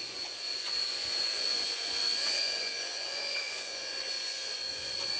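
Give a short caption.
Homemade RC helicopter in flight: a steady high whine from its brushless main motor and rotor.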